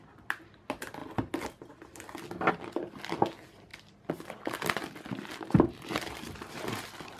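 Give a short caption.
Clear plastic wrap being peeled and crumpled off a cardboard box.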